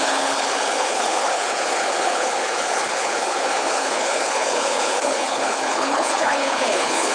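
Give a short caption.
Pet grooming dryer running, with steady blowing air and a steady motor hum.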